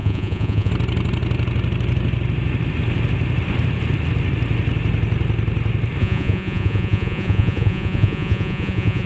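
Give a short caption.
1991 Harley-Davidson Electra Glide sidecar rig's 1340 cc Evolution V-twin running at road speed through an aftermarket fish-tail silencer.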